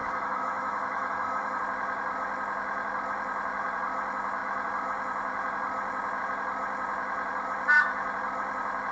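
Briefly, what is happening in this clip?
Sound-decoder playback in a Heljan OO gauge model of the North Eastern Railway Electric Autocar, through the model's onboard speaker: a steady running drone as the railcar moves off.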